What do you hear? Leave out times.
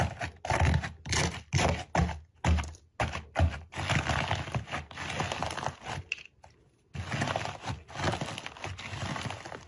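Slime with a dried, crisp crust crackling and crunching as hands press, squeeze and break it. Dense runs of small cracks, with two short silent breaks.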